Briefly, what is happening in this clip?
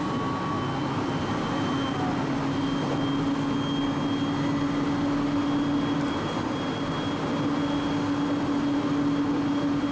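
A local train running at speed, heard from inside the passenger carriage: a steady running noise with a constant hum and a faint high whine.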